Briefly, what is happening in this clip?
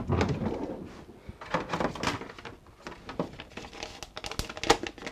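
Irregular rustling and light knocks of handling, as a small item is fetched and picked up.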